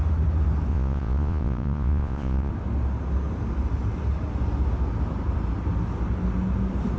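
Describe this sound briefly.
Inside an LM-99AVN tram standing still: a steady low rumble and hum inside the car, with road traffic passing outside.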